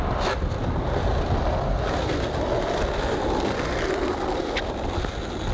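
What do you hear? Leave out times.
Skateboard wheels rolling over asphalt: a steady rough rumble with a few sharp clacks. It starts suddenly and cuts off suddenly.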